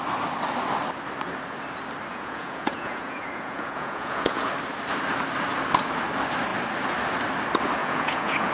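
Sharp pops of a tennis ball being struck by a racquet and bouncing on a hard court during groundstroke practice. They come a handful of times, roughly every second and a half from about two and a half seconds in, over a steady background hiss.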